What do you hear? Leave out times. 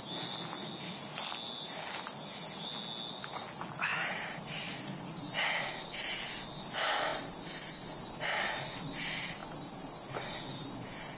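Insects chirping steadily in a fast, even pulse.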